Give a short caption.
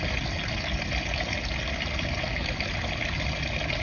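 Steady trickle of water running in a shallow muddy ditch.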